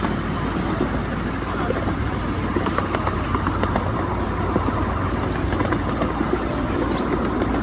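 Ride noise of a 7¼-inch gauge miniature railway train under way: a steady rumble of the riding cars' wheels rolling on the rails, with scattered clicks.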